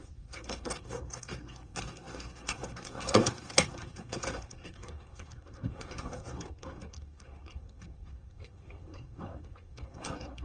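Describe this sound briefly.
Irregular small clicks and taps of small plastic doll accessories and their packaging being handled.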